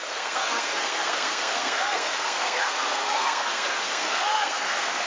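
Fast, muddy mountain river rushing over rocks and rapids in a steady, loud hiss, with the scattered calls and shouts of a crowd wading in it.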